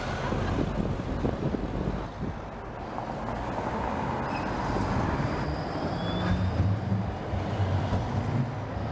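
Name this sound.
tram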